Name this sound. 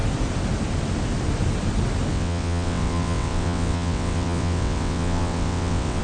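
recording hiss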